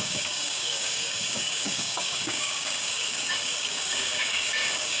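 Narrow-gauge steam locomotive standing with steam hissing steadily from low at the front of the engine. A few short knocks stand out over the hiss, the loudest near the end.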